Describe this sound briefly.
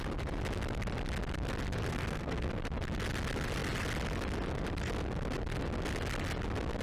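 Rushing wind of skydiving freefall buffeting a camera's microphone.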